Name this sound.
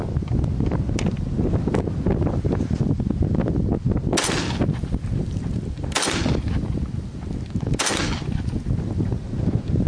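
rifle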